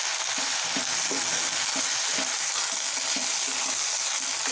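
Raw rice frying and sizzling in oil and masala in a pressure cooker pot, with a spatula stirring and scraping against the pot in repeated strokes. The rice is being fried in the masala before the water goes in.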